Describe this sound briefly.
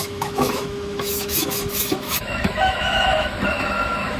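An old, hardened sticker being scraped off a Hero Honda Splendor body part.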